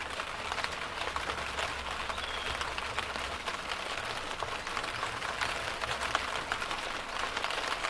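Steady rain pattering, heard from inside a camper van.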